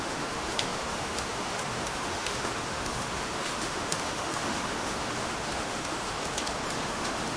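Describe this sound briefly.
Pouring rain: a steady, even hiss of rainfall with scattered sharp drop ticks.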